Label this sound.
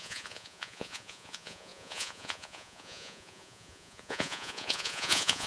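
plastic bag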